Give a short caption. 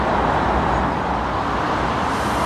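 Steady rumble and hiss of an electric passenger train running slowly into a station platform.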